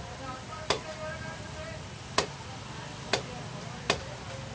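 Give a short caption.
Heavy knife chopping fish into chunks on a wooden log block.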